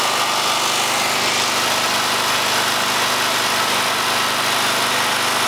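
Portable MAF Pro 5000-watt petrol generator running steadily under load, powering a soft-serve ice cream machine: an even engine hum that doesn't change.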